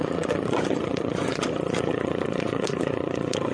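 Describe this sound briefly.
A small boat engine running at a steady drone, with scattered clicks and knocks over it.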